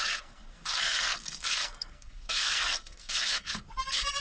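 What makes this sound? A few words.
trowel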